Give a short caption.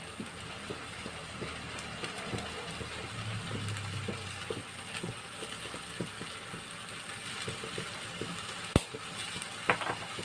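A spatula scraping and knocking against a stainless steel wok while broccoli and carrots are stir-fried. Many short irregular clicks and scrapes run throughout.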